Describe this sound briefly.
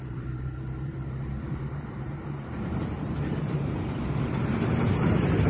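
Street traffic driving past.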